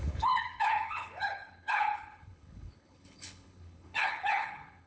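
Italian greyhound puppy barking in short, high yips: a quick run of about five in the first two seconds or so, then two more about four seconds in.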